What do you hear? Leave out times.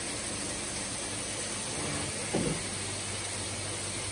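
CHIRON DZ 18 W vertical CNC machining centre running with coolant spraying in its work area: a steady hiss over a steady low machine hum.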